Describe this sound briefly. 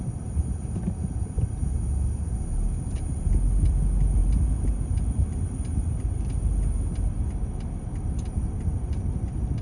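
Low road and engine rumble of a car in city traffic, heard from inside the cabin. It starts light while the car waits at a light and grows heavier as the car moves off and drives on.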